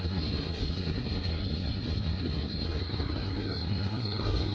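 Freight train passing close by: a steady rumble of the rolling cars. A high whine grows stronger in the second half as the mid-train diesel locomotives come alongside.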